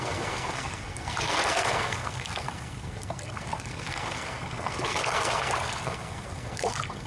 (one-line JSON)
{"title": "Svartsöstaden, Luleå, Sweden - small waves", "date": "2009-08-23 11:49:00", "description": "small waves at the beach in Svartönstaden area i Luleå Sweden. captured with minidisc and a small condenser microphone attached to a stick in the sand. You can hear a boat passing by far away and how the tides rises.", "latitude": "65.56", "longitude": "22.19", "altitude": "18", "timezone": "Europe/Stockholm"}